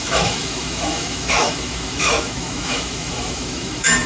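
Ground beef sizzling faintly in a frying pan on the stove, with a spatula stirring it in three short strokes.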